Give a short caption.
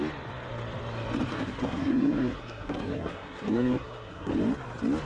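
Dirt bike engine revved in a series of short throttle bursts, its pitch rising and dropping back with each blip.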